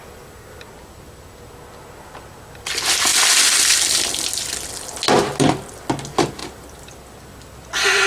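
A tub of ice water poured over a person's head. The water splashes loudly onto him and the paving about two and a half seconds in, then dies away over two seconds. A few short sharp sounds follow, and near the end comes a short yell.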